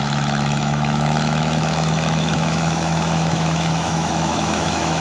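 Mahindra Arjun 555 tractor's diesel engine held at steady high revs, under load as it tows a loaded trolley up a sandy ramp. The engine has just been revved up, and its pitch holds level throughout.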